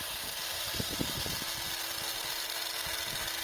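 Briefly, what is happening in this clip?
Vintage battery-operated drinking cat toy's small electric motor and gears whirring steadily as the mechanism works.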